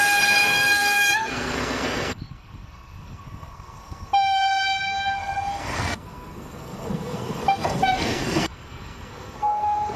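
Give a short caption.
Train horns sounding in a string of short clips.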